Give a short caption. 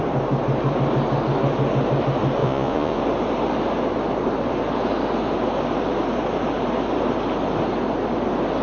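Steady rushing background noise.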